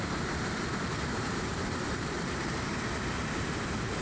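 Steady rushing of a muddy torrent of water and debris pouring out of culvert pipes under a road and cascading down a loose slope, a rain-driven landslide flow.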